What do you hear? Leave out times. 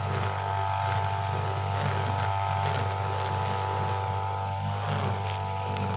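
UM328 brush cutter's small engine running at a steady high-pitched whine, its 2.4 mm nylon line spinning through grass and weeds.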